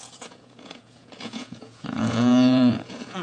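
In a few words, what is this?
potato chips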